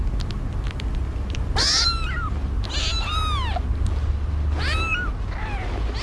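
Newborn kittens mewing while nursing: about five or six short, high-pitched mews, each rising and then falling in pitch, starting about two seconds in.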